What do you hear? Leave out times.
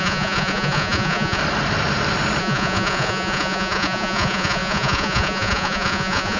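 Ford 6.0L V8 turbo diesel in a 2007 F450 Super Duty idling steadily.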